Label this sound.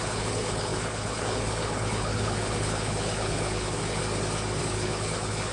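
pellet machine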